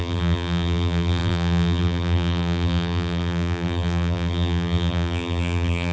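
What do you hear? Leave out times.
Twin-engine jet airliner on final approach, still some way off: a steady low rumble with a faint high engine whine that comes and goes above it.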